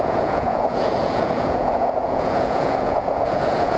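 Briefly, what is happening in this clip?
Snowmobile running steadily at speed, heard from the rider's seat: an even, dense drone of engine and track that holds the same level throughout.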